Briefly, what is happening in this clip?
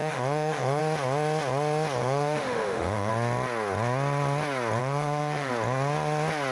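Stihl MS382 two-stroke chainsaw ripping a log lengthwise along the grain.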